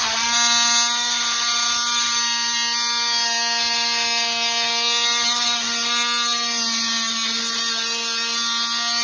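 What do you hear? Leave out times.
Cordless Milwaukee M12 impact driver hammering steadily on a seized screw that won't turn, its pitch dipping briefly a few times.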